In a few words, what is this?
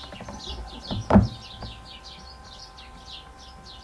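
bird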